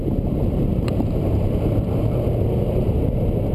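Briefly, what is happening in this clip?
1992 Mazda Miata's 1.6-litre four-cylinder engine running hard through an autocross course, with a loud, mostly low rush of engine and wind noise on a camera mounted outside the car.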